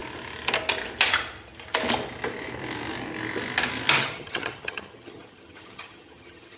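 Cylinder letterpress proof press pulling a proof: sharp metal clanks and clicks from the press mechanism, then a rolling rumble as the cylinder and inking rollers travel over the type bed, ending in a loud clank about four seconds in. The last couple of seconds are quieter.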